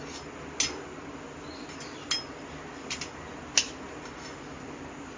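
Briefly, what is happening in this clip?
Steel spoon clinking against the side of a stainless-steel bowl as it stirs chopped nuts and dried fruit: about eight short, irregularly spaced clinks.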